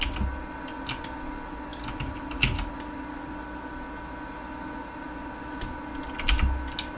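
Computer keyboard keys and mouse buttons clicking in scattered, irregular presses, with a few dull low thumps between them. A faint steady hum runs underneath.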